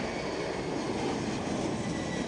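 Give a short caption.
Four Pratt & Whitney PW4056 turbofans of a Boeing 747-400 at takeoff power during the takeoff roll and climb-out: a steady high fan whine over a broad rumble.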